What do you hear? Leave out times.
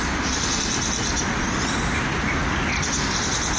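Outdoor park ambience: many short, high chirps coming irregularly throughout, over a steady background hum.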